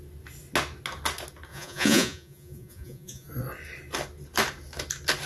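Plastic cassette cases being handled, with a series of small clicks and knocks and one sharper knock about two seconds in.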